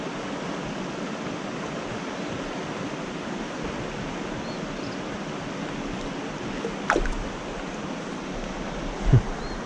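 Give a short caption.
Shallow creek water running steadily over rocks. A few short knocks stand out.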